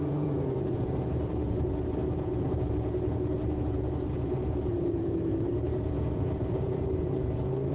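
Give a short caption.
A McLaren-Honda Formula One car's engine idling loudly at a steady pitch. The throttle is blipped briefly a few times, making short rises and falls in the engine note.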